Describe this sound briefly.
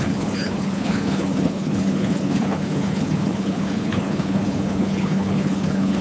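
Loud, steady rushing noise over a constant low mechanical hum.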